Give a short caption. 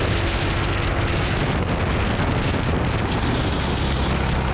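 Racing kart engine running hard on track, its pitch rising and falling with the throttle through corners and straights, with wind rushing over the onboard microphone.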